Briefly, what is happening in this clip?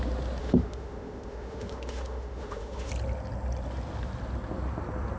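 Light water splashing and a few sharp knocks over a steady low outdoor background.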